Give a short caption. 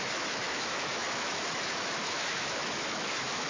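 Heavy hail mixed with rain pelting pavement and parked cars: a loud, dense, steady hiss of countless small impacts.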